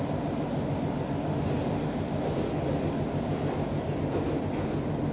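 Toei Ōedo Line linear-motor subway train running through a tunnel, heard from inside the passenger car: a loud, steady running noise with a low hum underneath.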